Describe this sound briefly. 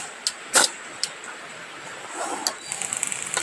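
A small camping stove being lit.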